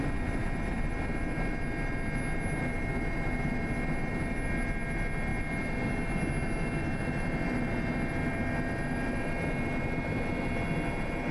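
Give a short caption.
Mi-8 helicopter's turboshaft engines and rotor heard from inside the cockpit in cruise flight: a loud, steady drone with several constant high whining tones over it.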